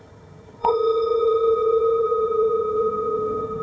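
A singing bowl struck once, about half a second in, ringing on with a low tone and several higher overtones that fade slowly.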